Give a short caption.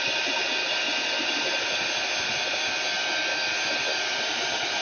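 Small handheld dryer running steadily and blowing hot air over wet watercolour ink on paper to dry it: an even rushing hiss with a thin high whine from the motor.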